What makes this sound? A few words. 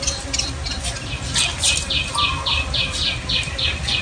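bird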